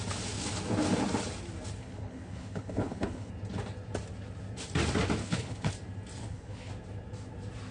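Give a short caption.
Handling noises as foil-wrapped chocolates and plastic containers are moved on a steel worktop: scattered knocks, clicks and rustles.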